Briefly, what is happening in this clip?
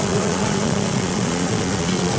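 CNC milling machine spindle cutting a wooden block.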